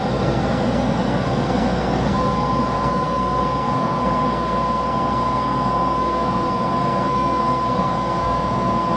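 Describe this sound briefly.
Skate sharpening machine running steadily, its motor and grinding wheel making a constant whirring hum while a clamped skate blade is worked along the wheel.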